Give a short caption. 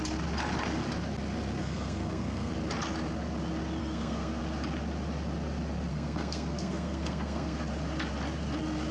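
Sany SY75 mini excavator's diesel engine running steadily under working load, with scattered knocks and scrapes as the steel bucket works among broken concrete slabs.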